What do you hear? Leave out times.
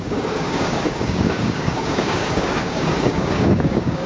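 Strasburg Rail Road steam locomotive No. 90 and its passenger cars running along the track, heard from on board: a steady clatter of wheels over the rails with wind and rumble.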